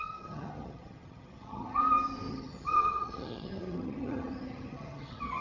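Whiteboard marker squeaking as lines are drawn on the board: short steady-pitched squeals of about half a second each, a faint one early, two loud ones around one and a half and two and a half seconds in, and another just before the end.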